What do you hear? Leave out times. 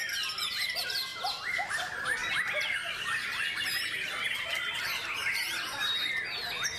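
White-rumped shamas singing together in contest cages: a dense, unbroken stream of loud whistles, trills and harsh chattering notes.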